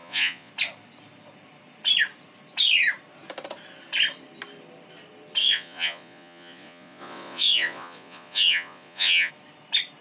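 A bird calling over and over: short, high calls, each sliding down in pitch, at about one or two a second.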